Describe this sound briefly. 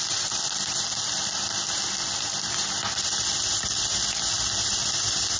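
Chopped onion and vegan bacon lardons frying in oil in a pan.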